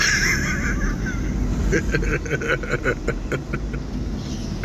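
Car driving, heard from inside the cabin: a steady low engine and road rumble. About two seconds in it is broken by a quick run of short sounds, around six a second.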